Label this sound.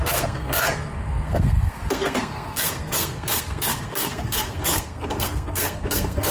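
ratchet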